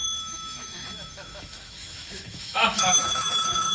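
A telephone bell rings once, starting about three seconds in and lasting a little over a second, after a quiet gap in which the previous ring fades out.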